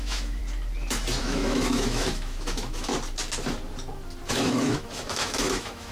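Cardboard shipping box being opened by hand: the packing tape pulled loose and the flaps scraped and rustled open, with a few sharp clicks and the loudest scrape about four and a half seconds in.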